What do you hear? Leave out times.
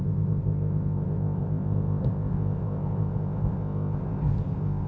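Tyre and road noise of a Tesla Model 3 Highland RWD on Michelin e-Primacy tyres, heard inside the cabin at speed: a steady low rumble.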